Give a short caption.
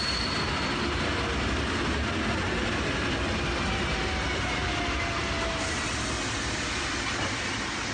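SKM electric commuter train at the platform.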